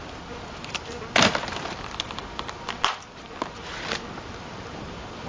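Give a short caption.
Irregular crackling, tearing and rustling bursts as the purple bracts of a banana flower are peeled and snapped off by hand, with a few sharper snaps.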